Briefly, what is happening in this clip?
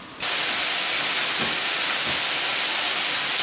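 Beef satay skewers sizzling on a hot electric grill plate as margarine is brushed over them.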